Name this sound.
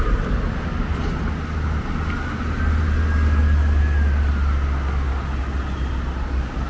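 siren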